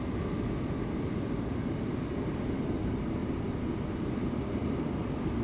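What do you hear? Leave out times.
Seoul Subway Line 8 electric train running steadily between stations, heard from inside the passenger car: a constant rumble of wheels on the rails with a faint steady high tone above it.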